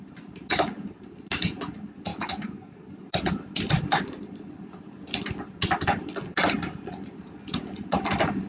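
Computer keyboard keystrokes: short, irregular taps, singly and in small clusters, with pauses between them as code is typed and deleted.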